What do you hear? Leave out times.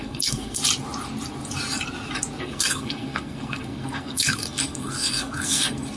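Close-miked eating by hand: wet chewing and mouth clicks, many short sharp clicks in irregular succession.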